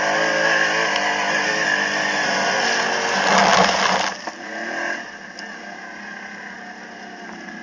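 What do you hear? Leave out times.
ATV engine revving hard under load as it ploughs through water.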